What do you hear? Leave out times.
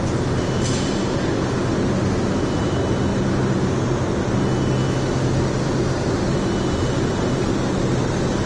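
Overhead crane working in a large industrial hall.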